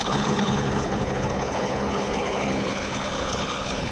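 Small gas engine of a red mini kart running at a steady throttle, heard close up from beside the engine and exhaust. It comes up suddenly at the very start and then holds an even pitch. The carburetor needs cleaning after the kart sat about a year, which the riders take for the cause of its bogging.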